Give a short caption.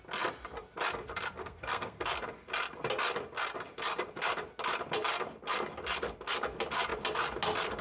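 Ratchet wrench clicking in quick runs with short pauses between strokes as it unscrews the last bolt holding a Lexus GX470 running board to the frame.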